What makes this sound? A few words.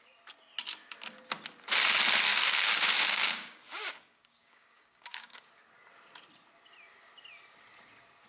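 impact driver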